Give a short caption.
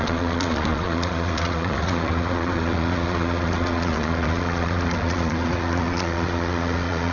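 JCB JS130 tracked excavator's diesel engine running steadily with a low drone while the machine works its hydraulics and travels on its steel tracks.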